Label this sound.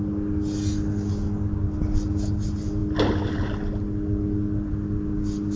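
fishing reel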